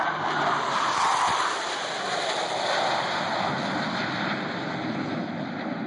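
Jet noise from a formation of six Blue Angels F/A-18 Hornets flying past, a loud steady rush that is strongest about half a second in and eases slowly.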